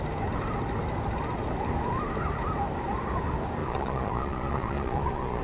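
Steady low wind rumble on the microphone in strong wind, with a faint wavering hum over it.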